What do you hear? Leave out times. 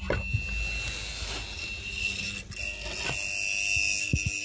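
Faulty Honeywell V4043H two-port zone valve powerhead motor running noisily as it engages: a steady high-pitched buzzing whine with a hiss over it and a couple of sharp clicks. The motor is straining because it turns but fails to flip the micro switch that turns the heating on, maybe not moving fully into position.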